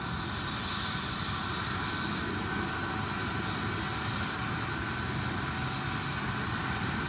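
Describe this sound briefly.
MD900 Explorer helicopter's twin turbine engines running steadily: several high steady whining tones over a constant rush.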